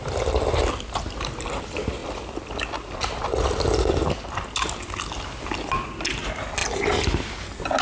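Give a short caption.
Several people chewing and crunching a meal of rice, pollack stew and spring greens close to the microphone, with irregular sharp clicks throughout.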